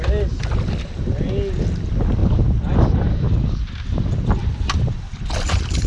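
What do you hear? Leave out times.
Wind buffeting the microphone and water slapping against a small boat's hull, with brief faint voices.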